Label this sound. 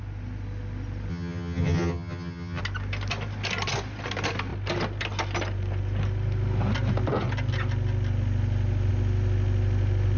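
excavator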